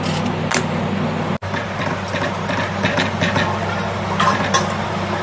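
Kitchen utensil sounds over a steady low hum: a vegetable peeler scraping and clicking on an apple, with one sharp click under a second in, then light taps and scrapes of a silicone spatula stirring custard in a steel pan, several in a quick cluster near the end.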